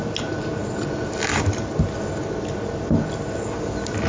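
Close-up eating of a fried chicken drumstick: a few short wet mouth smacks and handling noises as meat is pulled off the bone and chewed, with one sharp knock about three seconds in.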